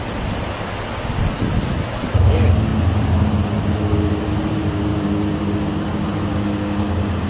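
A steady rushing hiss of a river flowing below a bridge, then after a sudden change a steady low machine hum, with a single click near the end.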